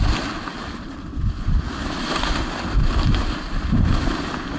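Wind buffeting the microphone, with a few dull thumps.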